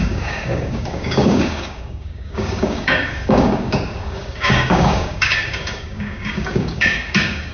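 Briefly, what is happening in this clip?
Irregular knocks, scrapes and rustling as gear and objects are handled and shifted about at close range, a few sharper knocks standing out.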